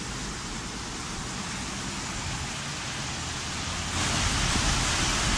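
Fast-flowing mountain river rushing over rapids in a steady roar of water. It grows louder about four seconds in, with a low rumble of wind on the microphone.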